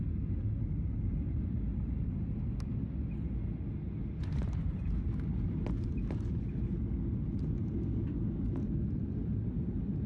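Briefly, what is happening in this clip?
Boeing 737 cabin noise during the landing and rollout: a steady, loud, low rumble of engines and wheels on the runway.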